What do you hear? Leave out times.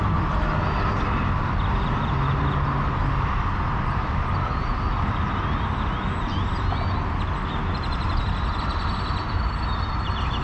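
Steady rumble of nearby road traffic.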